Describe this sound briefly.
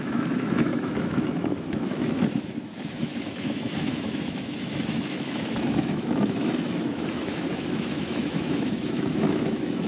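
A dog sled gliding over packed snow at speed: steady hiss and scrape of the runners, with wind buffeting the microphone.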